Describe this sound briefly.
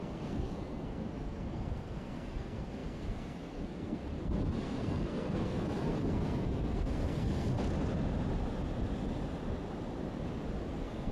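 Sea waves washing and breaking against the rocks of a breakwater, with wind buffeting the microphone.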